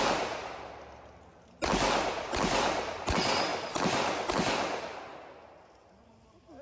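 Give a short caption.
9mm pistol shots.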